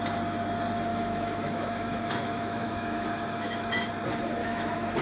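Buffet bread toaster running with a steady electric hum, with a few light clicks and a sharper knock near the end.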